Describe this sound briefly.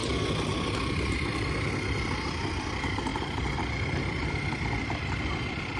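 Steady low engine-like rumble of traffic, with a thin steady whine above it.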